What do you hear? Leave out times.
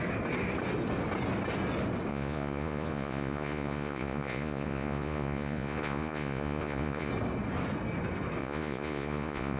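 Freight train of covered hopper wagons rolling past close by: the steady noise of steel wheels on the rails, with a continual clickety-clack of wheels crossing rail joints.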